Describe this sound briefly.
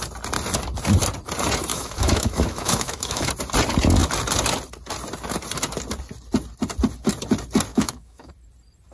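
Plastic underbelly wrap rustling and crinkling, with scraping and irregular knocks, as a yellow-coated gas line is worked up through it by hand.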